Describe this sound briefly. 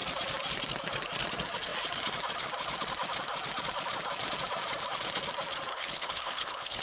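Gas-powered airsoft minigun, its multi-barrel cluster spinning and firing one long unbroken burst of BBs, heard as a dense, rapid, even rattle of shots.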